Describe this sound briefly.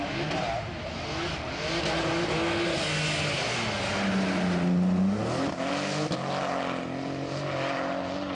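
Lotus Omega race car's engine revving hard, its pitch rising and falling with throttle and gear changes, while the tyres squeal and skid as the car drifts through bends.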